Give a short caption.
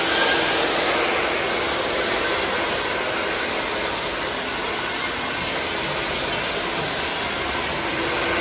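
Handheld hair dryer blowing steadily, a continuous rush of air with a faint motor hum, drying short freshly cut hair.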